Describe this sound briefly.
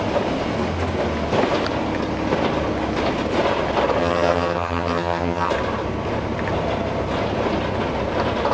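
Bus engine running as the bus drives along.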